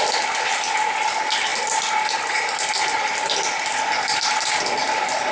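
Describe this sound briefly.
Rainwater dripping and pattering off wet garden foliage: many small drops ticking over a steady light hiss, with a faint steady hum underneath.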